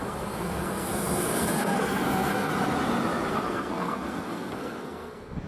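A train running past on rails: the rolling noise of the wheels swells for about two seconds, then fades away.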